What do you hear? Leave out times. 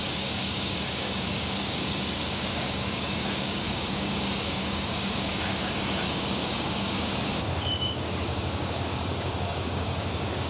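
Steady mechanical hum under a broad hiss.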